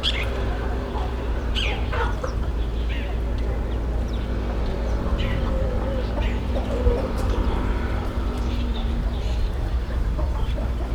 坂里村, Beigan Township - In coop
In coop, Chicken sounds
Zoom H6+Rode NT4
15 October, ~12:00